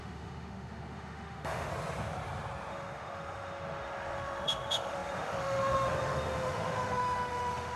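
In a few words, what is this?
truck air horn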